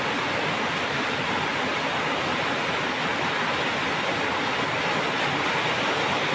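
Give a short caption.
Pot of water at a rolling boil on a stove.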